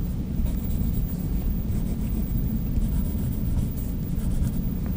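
Pencil scratching on sketchbook paper in several short runs of strokes as lines are drawn and darkened. The strokes are faint, over a low steady hum.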